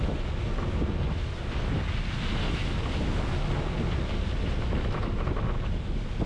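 Wind buffeting the microphone: a loud, steady low rumble with hiss above it.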